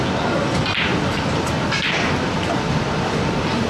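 A snooker shot: a sharp click about a second in as the cue strikes the cue ball and it hits the blue, then a second knock about a second later, and another short click near the end, as the blue is potted and the cue ball runs to the cushion. A low crowd murmur continues underneath.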